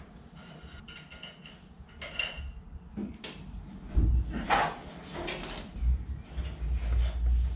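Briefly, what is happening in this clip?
Scattered metallic clinks and knocks from hydraulic hose fittings and tools being handled on a scissor lift as its lines are disconnected.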